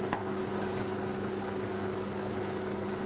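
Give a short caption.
Steady hum and hiss of a running motor, even throughout.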